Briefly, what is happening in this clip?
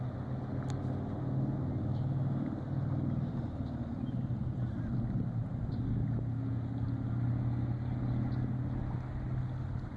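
Wind buffeting the microphone, a steady low rumble that swells and eases throughout.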